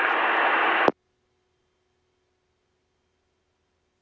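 Aircraft VHF radio hissing with static at the tail of a transmission on the traffic frequency, cut off abruptly with a click about a second in, then near silence.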